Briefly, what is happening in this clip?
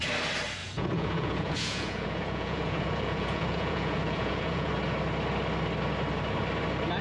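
Semi truck's diesel engine idling steadily.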